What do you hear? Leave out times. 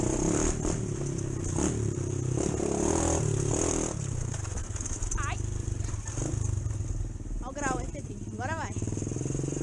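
ProTork TR100F mini dirt bike's small four-stroke single-cylinder engine running under way.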